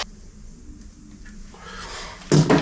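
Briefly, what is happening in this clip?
Metal hand tools clanking on a workbench as spanners are handled.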